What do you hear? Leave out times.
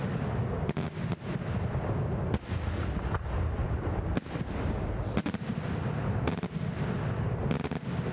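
Daytime fireworks shells bursting overhead into many small reports: a continuous barrage of loud bangs and crackling.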